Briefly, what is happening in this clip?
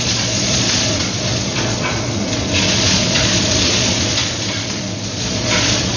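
Sliced onion and bell pepper sizzling in a small frying pan over a gas flame while being stirred.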